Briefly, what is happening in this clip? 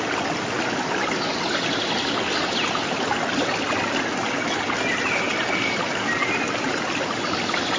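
Steady sound of running water, a stream-like trickle.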